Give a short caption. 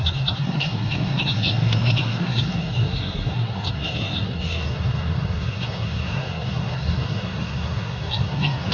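Young chickens (chicks) peeping: many short, high chirps scattered throughout.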